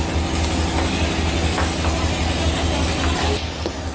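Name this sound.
hum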